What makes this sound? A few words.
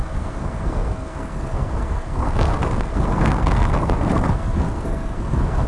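wind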